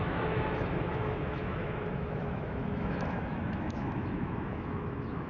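Jet airliner flying past: steady engine noise with a faint hum, slowly fading as it moves away.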